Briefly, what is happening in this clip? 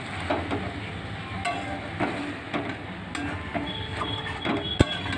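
Vegetable-and-fish mixture sizzling in a metal kadai over a high gas flame as the last of its water cooks off. A spatula scrapes and knocks against the pan while it is stirred, giving frequent short clicks.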